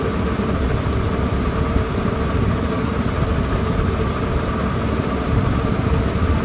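Steady background hum and noise with no distinct events, like a running fan or distant traffic.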